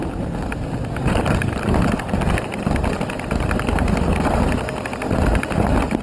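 A fischertechnik model roller coaster car rattling along its plastic track toward the lift hill, heard from a camera riding on the car. The rattle is steady at first, with louder irregular clattering from about a second in, and it cuts off suddenly near the end.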